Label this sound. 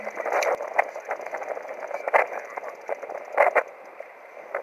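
water splashing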